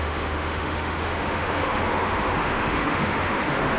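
Steady hiss of tyres on a wet road, with wind on the microphone of a moving bicycle. It grows a little louder toward the end as a car overtakes close alongside.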